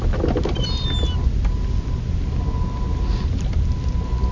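Low steady rumble on a small boat, with scattered clicks as a spinning rod and reel are handled, a faint steady high tone, and a short high chirp about a second in.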